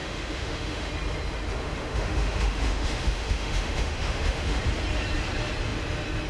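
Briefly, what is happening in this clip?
Autorack freight cars rolling past at speed: a steady heavy rumble of steel wheels on rail, with repeated sharp clicks as the wheels cross rail joints.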